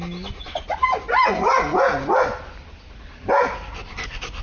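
German Shepherd dog vocalising in a string of rising and falling whines and yips, then one loud bark about three and a half seconds in, as it alerts at something it has spotted.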